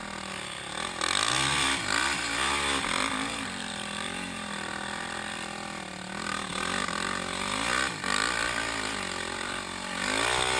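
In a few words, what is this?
ATV engine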